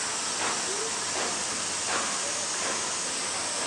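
Steady high-pitched hiss, with faint indistinct sounds coming and going beneath it.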